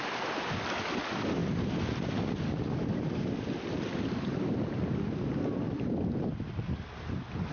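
Small waves washing over shallow water along a sandy beach, with wind buffeting the microphone in a loud, uneven low rumble from about one and a half seconds in.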